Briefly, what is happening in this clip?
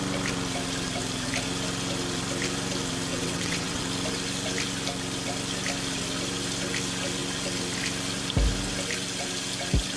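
A miniature electric water pump, run by a small DC motor, is switched on with a click, spins up and settles into a steady whine, with water splashing from its tube.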